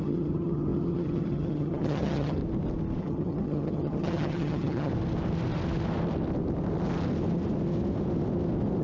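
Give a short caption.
2020 Suzuki Hayabusa's inline-four engine running at steady highway cruising speed, its note drifting slightly up and down, with wind rushing over the microphone.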